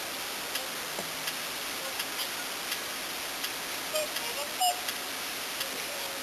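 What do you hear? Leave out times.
Whooper swans in a grazing flock giving a few short, brief calls over a steady background hiss.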